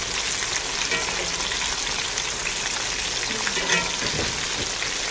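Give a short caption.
Breaded catfish nuggets frying in hot soybean-and-peanut oil in a cast-iron skillet: a steady sizzle and crackle of the oil.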